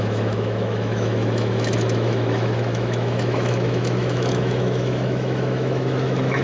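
A vehicle driving on a gravel road, heard from inside the cabin: a steady low drone of engine and running gear over the hiss and crunch of tyres on gravel. Near the end the low hum drops away and a few clicks and rattles come through.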